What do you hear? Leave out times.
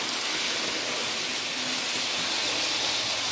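00 gauge model trains running on the layout: a steady whirring hiss of small electric locomotive motors and metal wheels on the rails.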